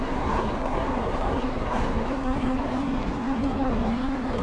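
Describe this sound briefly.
A steady mechanical hum holding one pitch, with a fainter higher overtone, over a constant wash of rain and city noise.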